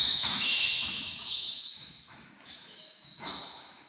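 Basketball game on a hardwood gym floor: sneakers squeaking in sharp high chirps and a ball bouncing, echoing in the large hall. The squeaks are loudest at the start.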